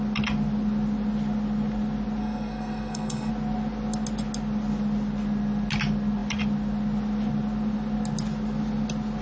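Scattered key presses on a computer keyboard, a dozen or so short clicks singly and in small clusters, the loudest about six seconds in, over a steady low electrical hum.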